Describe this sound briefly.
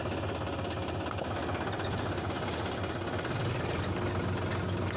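Tractor engine running steadily, heard close up from the trailer it pulls.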